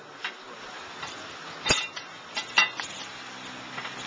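Metal cooking utensils clinking and clanking against a hot plate, the sound of a burger being worked on a griddle: several separate sharp strikes, the loudest about one and a half seconds in and two more close together about a second later.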